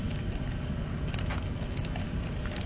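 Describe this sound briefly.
A spoon stirring in a cup, making light, irregular clicks against it, over a steady low rumble.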